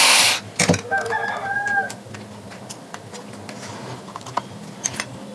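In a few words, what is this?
electric screwdriver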